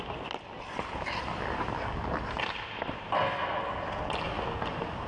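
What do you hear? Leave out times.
Ice hockey skates scraping and carving on rink ice, with repeated sharp clacks of hockey sticks striking pucks.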